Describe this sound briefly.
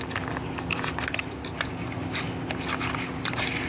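Irregular light clicks and scrapes of plastic and metal trimmer parts being handled and turned by hand, over a steady low hum.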